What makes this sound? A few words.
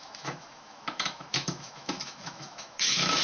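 electric screwdriver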